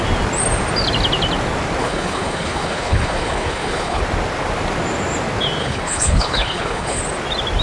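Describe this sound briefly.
Outdoor ambience: a steady rushing hiss with scattered short, high bird chirps, gradually fading away.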